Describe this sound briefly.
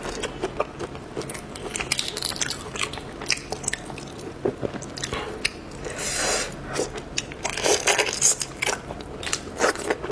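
Close-up sound of prawn shells crackling and crunching as prawns are pulled apart and peeled by hand, mixed with biting and chewing.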